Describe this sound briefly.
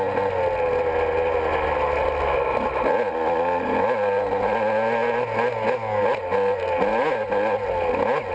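Honda CR125 two-stroke single-cylinder dirt bike engine being ridden hard, revving up and down as the throttle opens and closes, heard close up from the handlebars.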